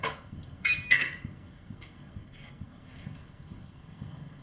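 Metal kitchen utensils and cookware clinking: a few sharp clinks with a short metallic ring about a second in, then lighter taps, over a faint low hum.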